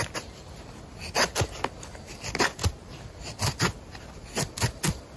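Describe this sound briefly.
Knife carving a feather stick.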